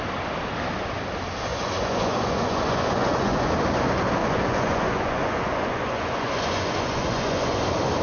Qianzhouzi, 淡水區, New Taipei City - At the beach
On the beach, Sound of the waves
Zoom H2n MS+XY